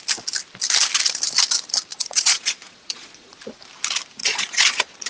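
Gloved hands handling a nail tip and nail tools: quiet, irregular scratching and rustling, in short clusters with brief pauses.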